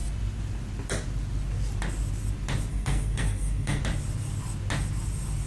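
Pen writing on a board: a string of short, irregular taps and strokes as letters are written.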